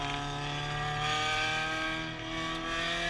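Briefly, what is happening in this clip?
Mazda Miata race car's four-cylinder engine heard from inside the cabin under hard acceleration on track, its pitch climbing through the gears.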